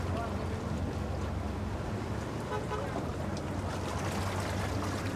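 An engine idling steadily with a low, even hum, while people talk faintly in the background.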